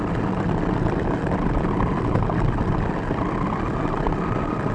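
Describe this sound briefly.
RC car driving with the camera riding on it: a loud, steady rumble of wheels and chassis over pavement and grass, with a faint motor whine that rises at times.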